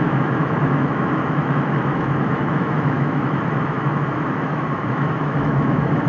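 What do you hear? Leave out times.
A car driving steadily along a road, heard from inside the cabin.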